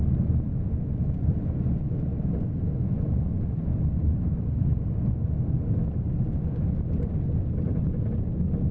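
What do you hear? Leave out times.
Steady low rumble of a moving road vehicle, with engine, tyre and wind noise heard from inside it.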